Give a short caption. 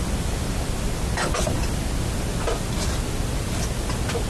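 Scattered small, sharp clicks and light rustling from hands handling a thin wire lead, about half a dozen in all.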